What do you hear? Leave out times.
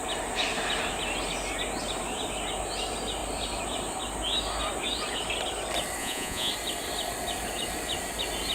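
Small birds chirping and twittering in many quick, high notes over faint, steady outdoor background noise.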